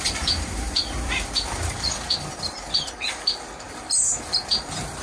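Small caged finches chirping: many short, high calls scattered throughout, several a second. A brief, sharp hiss sounds about three-quarters of the way in.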